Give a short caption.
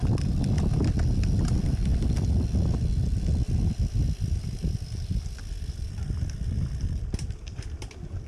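Wind buffeting the camera's microphone while a road bike rolls along at speed, with rumble from the tyres on the road.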